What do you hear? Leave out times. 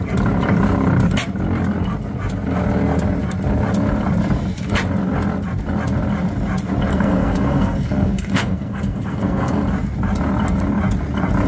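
1911 Fairbanks-Morse Type N 8 HP four-cycle hit-and-miss gas engine running.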